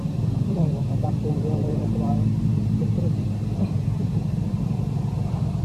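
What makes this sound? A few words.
rumble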